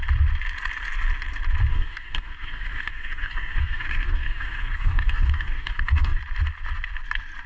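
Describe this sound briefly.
Mountain bike descending a gravel trail: wind buffets the helmet camera's microphone while the tyres rumble and crunch over loose stones, with frequent clicks and knocks as the bike rattles over bumps.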